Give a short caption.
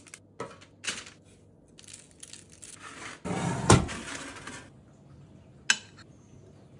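Kitchen handling sounds: baking paper rustling as it is smoothed onto a tray.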